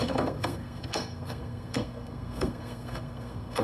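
Sharp plastic clicks and knocks as a black print head is pushed and seated into the print carriage of an HP Smart Tank 7001 inkjet printer. A quick run of clicks comes at the start, then four single clicks spread through the rest.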